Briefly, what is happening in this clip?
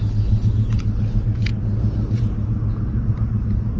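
Steady low rumble, with a few sharp clicks as a spinning rod is cast and its reel worked, and faint bird chirps.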